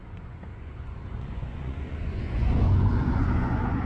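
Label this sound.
vehicle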